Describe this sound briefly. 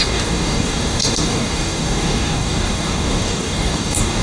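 Small plastic LEGO pieces clicking as they are handled and pressed together: several sharp, separate clicks scattered through.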